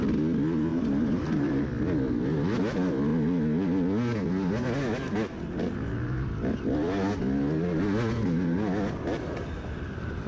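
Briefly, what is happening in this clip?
Enduro dirt bike engine revving up and down over and over as the throttle is worked through a trail section.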